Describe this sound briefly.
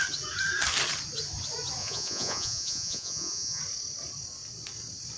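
Aseel rooster clucking.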